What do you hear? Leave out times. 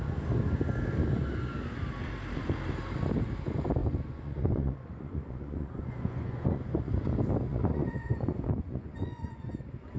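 Double-decker buses running past in street traffic, a steady low diesel engine rumble with passing-vehicle noise.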